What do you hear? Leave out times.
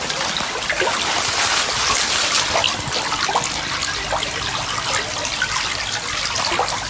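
Small river flowing over stones: a steady, fairly quiet rush and trickle of water, with scattered brief clicks.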